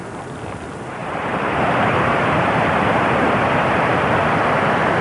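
Steady rushing of running water from a stream or river. It grows louder about a second in, then holds even.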